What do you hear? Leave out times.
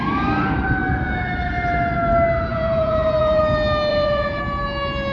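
Fire apparatus sirens over traffic noise.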